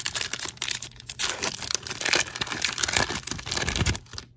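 Plastic wrapper of a Panini Donruss basketball card pack being torn open and crinkled, a dense crackling rustle that stops about four seconds in.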